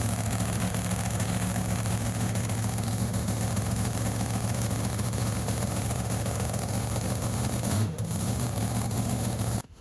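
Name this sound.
engine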